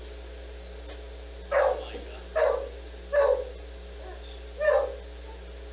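A dog barking: four sharp barks, roughly a second apart, with a softer one between the last two, over a steady low electrical hum.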